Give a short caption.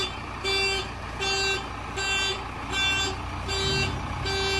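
Diesel engine of a JCB 3DX backhoe loader running steadily.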